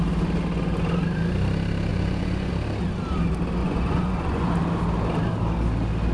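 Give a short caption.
Suzuki Burgman 650 maxi-scooter's parallel-twin engine running as the scooter pulls away from a standstill and rides at low speed. It is a steady low drone, with a higher note that rises and falls as the throttle opens and closes.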